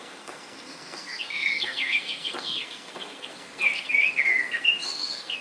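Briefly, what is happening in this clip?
Red-vented bulbul calling.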